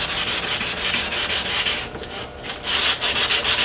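320-grit sandpaper rubbed by hand over filler putty on a plastic model's saucer, in quick, even back-and-forth strokes with a brief pause just past halfway. This is the second, finer sanding pass that takes the coarse 180-grit scratches out of the putty to blend the filled seam.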